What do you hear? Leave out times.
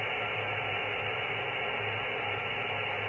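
Steady receiver hiss and band noise from a Yaesu FT-901DM transceiver tuned to 10-metre sideband, with no station coming through. The rush is held within the narrow voice passband, with a faint low hum under it.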